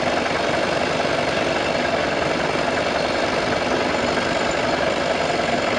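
Chainsaw's small two-stroke engine running steadily at an even speed.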